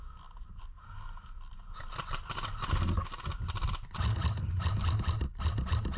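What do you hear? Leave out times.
Airsoft guns firing rapid full-auto bursts.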